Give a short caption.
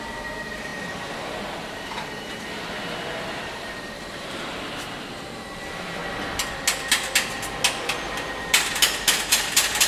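Hammer striking metal while rivets are knocked out of an aircraft fuselage former.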